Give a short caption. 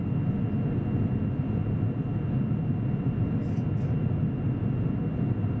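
Steady cabin roar of an Airbus A350 on approach, heard from a window seat beside its Rolls-Royce Trent XWB engine: engine and airflow noise, with a thin whine.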